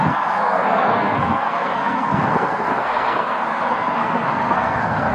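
Airliner's jet engines running in a steady, even noise, with strong wind buffeting the microphone in irregular low gusts.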